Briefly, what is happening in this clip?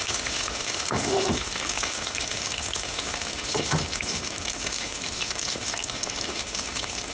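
Chicken nuggets deep-frying in hot oil in a stainless steel pot: a steady crackling sizzle.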